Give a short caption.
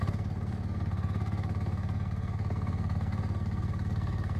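MACAO CT1 mini excavator's small diesel engine running steadily under load while it digs a trench, with a higher whine that swells now and then as the machine works.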